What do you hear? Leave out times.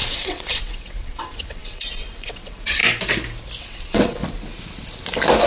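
Rice being tipped into a pressure cooker of boiling water, with scattered clinks and knocks of a utensil against the metal pot.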